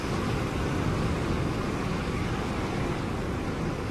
Novigrad, Croatia - roaring sea
blue, dark night, white seahorses riding ...
8 July 2014, 22:28